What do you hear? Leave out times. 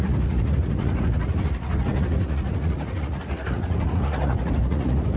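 Steam locomotive Galatea, a three-cylinder LMS Jubilee 4-6-0, working hard up a steep grade with its exhaust beating, under a heavy rumble of wind on the microphone.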